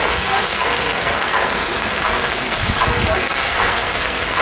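Small birds chirping repeatedly over a steady background hiss, with a brief low rumble about three seconds in.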